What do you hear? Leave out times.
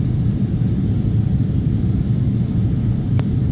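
Steady low rumble of jet airliner cabin noise, engines and airflow heard from a passenger seat by the window, as the plane descends towards landing.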